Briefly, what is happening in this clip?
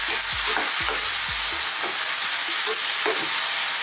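Bean sprouts and chicharon sizzling in a hot wok as they are stir-fried with a wooden spatula.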